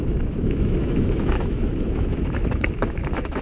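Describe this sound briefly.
Wind buffeting an action camera's microphone during a fast descent on a Giant Trance full-suspension mountain bike, with the tyres rumbling over loose stones and frequent clacks and rattles from the bike on the rough trail.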